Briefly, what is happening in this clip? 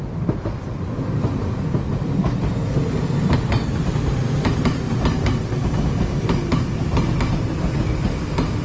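Kobe Electric Railway train running on the track.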